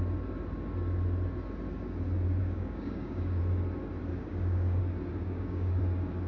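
Low hum from the refrigeration units of frozen-food vending machines. It swells and fades about once a second over a steady rushing background.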